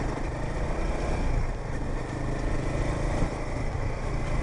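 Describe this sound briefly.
Royal Enfield Himalayan 450's single-cylinder engine running steadily under way at city speed, heard from the rider's position mixed with wind and road noise.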